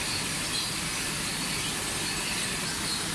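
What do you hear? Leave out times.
Automated tortilla production line running: conveyor belts and machinery make a steady, even mechanical noise with no distinct knocks or changes.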